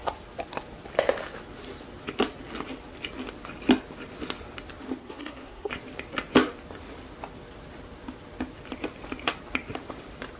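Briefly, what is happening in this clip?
Close-miked eating of a cream-filled macaron: bites into the crisp shell and chewing, with irregular sharp crunches and crackles between softer, wetter chewing.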